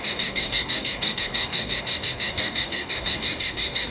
Soundscapes > Nature
Rua Outeiro de São Pedro
Clicara sounds recorded in central Portugal close to a lake, smooth wind in the background
cicara, lake, cricket, insect